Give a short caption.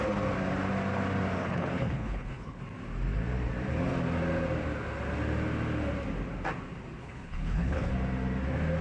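Jaguar XJ40 XJ6 straight-six engine revving in three rising and falling swells as the car is reversed out of its bay, echoing in an underground car park.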